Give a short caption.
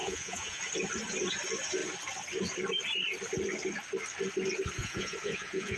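Shallow river water faintly trickling and burbling, a steady run of small irregular gurgles.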